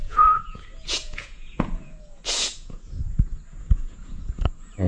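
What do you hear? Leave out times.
A small bird trapped inside a room giving a brief chirp, with short hissing sounds and a few light knocks around it.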